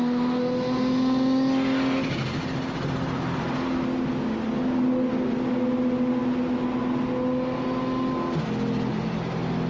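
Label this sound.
car engine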